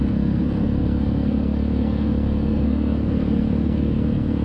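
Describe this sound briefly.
Yamaha Raptor 700 quad's single-cylinder four-stroke engine running under throttle while being ridden, heard from the rider's seat. The engine note holds fairly steady, with its pitch shifting now and then as the throttle changes.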